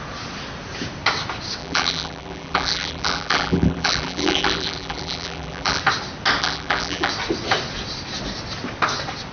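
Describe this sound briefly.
Chalk writing on a blackboard.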